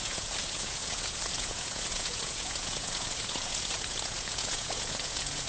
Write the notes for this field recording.
Old watertower after a rain. It leaks water from above... One day it will surely fall down and hopefully I will not stay near recording..